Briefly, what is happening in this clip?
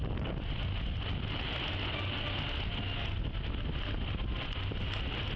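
Hurricane wind blowing steadily and hard across the microphone as a loud low rumble, over swimming-pool water being churned up by the storm.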